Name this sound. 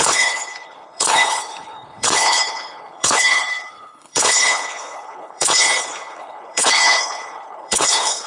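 pistol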